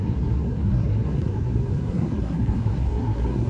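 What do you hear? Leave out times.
Steady low rumble of engine and airflow noise inside the cabin of a Boeing 737-800, whose engines are CFM56-7B turbofans.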